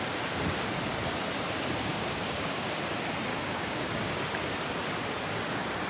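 Mountain stream rushing and splashing down over boulders in small cascades, a steady, loud, full rush of falling water close to the microphone.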